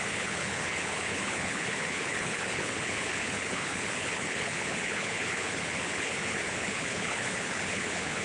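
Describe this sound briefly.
Small mountain stream rushing and splashing over rocks in a steady, unbroken flow.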